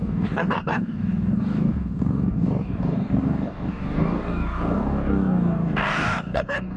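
Can-Am ATV engine running steadily under load as the quad wades through a deep water hole, with water churning and splashing around it. A brief high-pitched cry comes about five and a half seconds in.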